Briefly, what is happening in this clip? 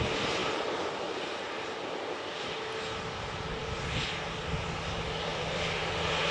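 A Boeing 737-800's CFM56-7B jet engines at taxi power: a steady rushing hum that grows louder as the aircraft comes closer.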